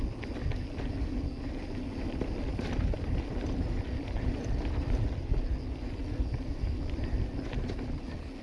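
Mountain bike riding fast down a dirt singletrack: steady tyre rumble and wind buffeting the on-bike camera microphone, with small clicks and rattles from the bike over bumps.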